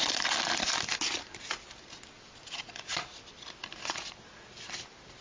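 Foil wrapper of a Score hockey card pack being torn open and crinkled for about two seconds. Then the cards are handled faintly, with one sharp tick a little before three seconds in.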